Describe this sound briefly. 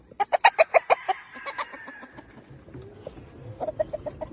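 Gamefowl clucking and crowing.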